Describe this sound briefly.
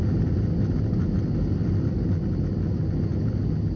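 Jet airliner cabin noise while climbing out after takeoff: a loud, steady low rumble of engines and rushing air, with a faint steady high whine above it.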